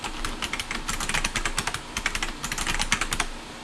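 Computer keyboard keys clicking in quick runs as a password is typed and then typed again to confirm it, with a short pause about two seconds in.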